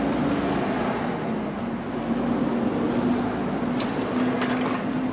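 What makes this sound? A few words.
vehicle engine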